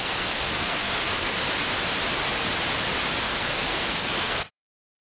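Loud, steady static hiss of white noise, strongest in the high end, that cuts off suddenly near the end.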